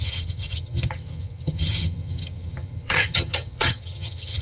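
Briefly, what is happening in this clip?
Steel plane iron and chip breaker clinking and knocking as they are handled on a wooden bench.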